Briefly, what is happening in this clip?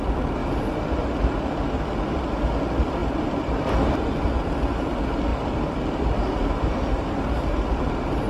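Steady low rumble and hiss of a commercial kitchen's background noise, with a few light knocks.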